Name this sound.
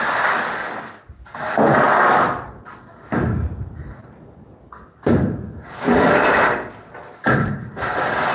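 screed scraping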